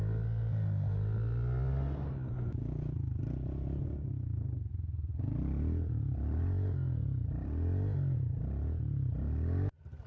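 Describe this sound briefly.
Small pit bike engine being ridden, its note rising and falling as the throttle is worked. At times wind rushes over the microphone.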